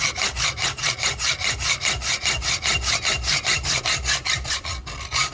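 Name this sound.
hacksaw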